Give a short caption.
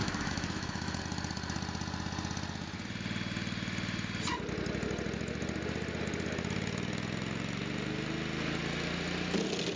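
Stump grinder's engine running hard as its spinning cutter wheel grinds a tree stump, the engine note repeatedly dropping and recovering as the teeth bite.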